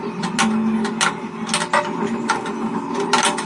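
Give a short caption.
Light metallic clicks and clinks, scattered and irregular, from a new toilet gate valve being turned by hand onto its threaded wall fitting.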